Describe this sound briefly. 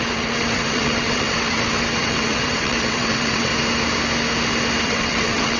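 Mori Seiki NL 3000 Y CNC lathe running with its spindle and chuck spinning, a steady machine hum and whine with no cutting.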